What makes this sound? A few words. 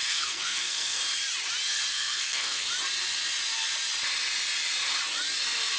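chainsaw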